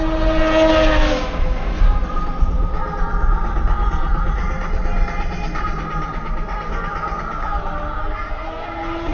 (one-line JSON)
{"title": "Towcester, UK - british motorcycle grand prix 2022 ... moto two ...", "date": "2022-08-06 10:55:00", "description": "british motorcycle grand prix 2022 ... moto two free practice three ... zoom h4n pro integral mics ... on mini tripod ... plus disco ...", "latitude": "52.08", "longitude": "-1.02", "altitude": "158", "timezone": "Europe/London"}